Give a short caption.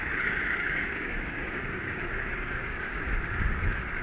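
Steady rolling noise from the small wheels of a 4-wheel OO gauge model wagon running on the track, a high rushing rattle.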